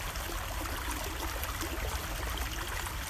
Running Stream with rocks splashing, rubbing, gravel, walking
Recorded with an iPhone SE. A soothing steady stream with some nearby pebbles being lightly tossed into the water. Some rubbing of hands & rocks, and light walking on nearby stones. Some light humming from a nearby road.
Thank you for using my sound for your project.
splash, crunch, plunk, pebbles, river, relaxing, nature, creek, soothing, walking, gentle, flow, relax, flowing, ambient, rocks, water, water-flow, stream, field-recording, babbling, brook, stones, rubbing